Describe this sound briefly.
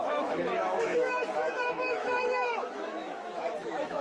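Speech: voices talking over one another, the match commentary, with no other sound standing out.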